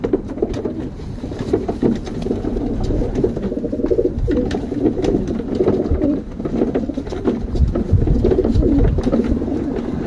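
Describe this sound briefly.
Racing pigeons cooing continuously, their low warbling calls overlapping, with scattered light clicks.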